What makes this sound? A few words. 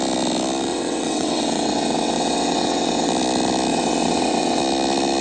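chainsaw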